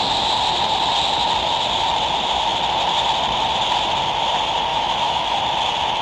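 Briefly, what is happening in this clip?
Wind blowing steadily, a continuous rushing with a hollow, whistle-like tone whose pitch drifts slowly up and down.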